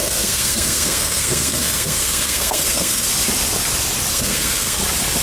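Sugared fig slices sizzling steadily in their bubbling juice on a PTFE non-stick barbecue grill mat, with one faint tap about two and a half seconds in and a short break near the end.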